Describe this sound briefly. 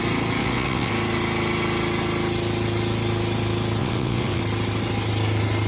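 Air-over-hydraulic pump running steadily under load, driving the hydraulic ram of a tube bender through a bend in 42.4 mm steel tube sleeved with 33.7 mm tube.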